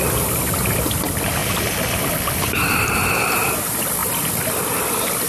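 Wind rumbling on the microphone over open-air ambience, with two sharp clicks, the second followed by a brief steady tone lasting about a second.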